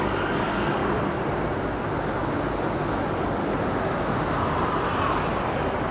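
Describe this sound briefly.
Steady city road traffic: engines and tyres of cars and buses rumbling along a busy street.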